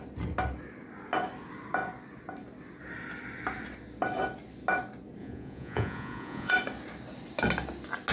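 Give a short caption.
Steel spoon scraping and clinking against a coated pan while thick condensed milk is scraped out into a dish: irregular short scrapes and clicks.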